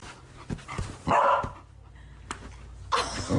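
A dog barking: one loud bark about a second in, then two more near the end.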